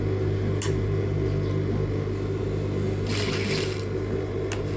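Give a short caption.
Industrial sewing machine's motor humming steadily while fabric is fed slowly under the presser foot.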